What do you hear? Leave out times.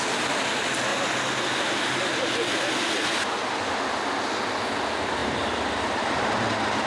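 Town street traffic: cars driving slowly past on wet asphalt.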